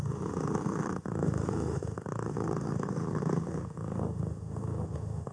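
Domestic cat purring, a low continuous purr with a short break about a second in.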